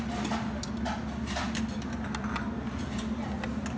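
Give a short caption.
Metal serving tongs and lids clinking against stainless-steel dim sum steamer baskets and a plate, in scattered sharp clicks, over a steady low hum and background chatter.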